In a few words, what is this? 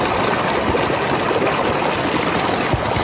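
stream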